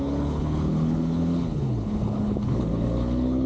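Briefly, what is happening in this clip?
Benelli 502C's 500 cc parallel-twin engine running steadily at low revs.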